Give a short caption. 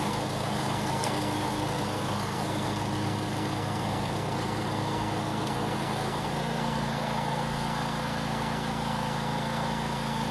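Lawn mower engine running steadily, close and loud.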